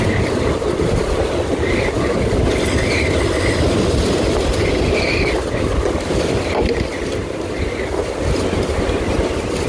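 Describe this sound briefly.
Strong wind buffeting the microphone, a steady low rumble.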